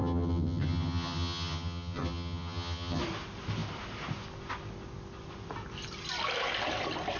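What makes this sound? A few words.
water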